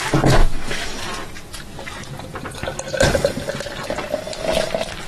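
Coconut Tonka bean milk stout poured into a glass, faint, with a slowly rising tone as the glass fills from about three seconds in. A short click sounds about half a second in.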